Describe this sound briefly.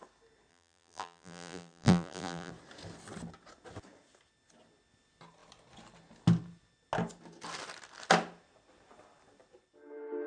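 Unpacking a cardboard box: irregular rustling and crinkling of cardboard and plastic packaging, with several sharp thuds as the contents are set down on a wooden table.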